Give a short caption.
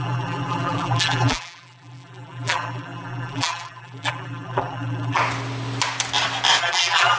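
Aluminum angle being notched with hand snips and cutters: separate sharp metal snips and clicks.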